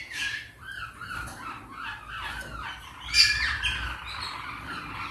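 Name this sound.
songbird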